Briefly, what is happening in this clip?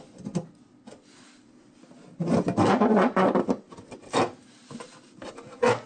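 Knocks, clicks and scraping from handling and fitting the dishwasher's kick plate at the base of the cabinet.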